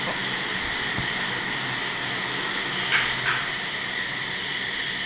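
Steady chirping of crickets, an even, rapidly pulsing trill that carries on without a break, with two short soft noises a little past the middle.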